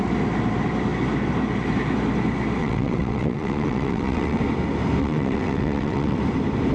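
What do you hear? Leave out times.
Detroit Diesel Series 60 12.7-litre inline-six turbo diesel of a 1995 International 9200 dump truck running steadily while the PTO-driven hydraulic hoist raises the steel dump bed, with a thin steady whine over the engine.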